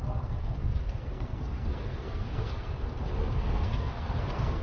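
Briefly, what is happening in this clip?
Steady low wind rumble on the microphone of a moving bicycle, with faint voices of passers-by.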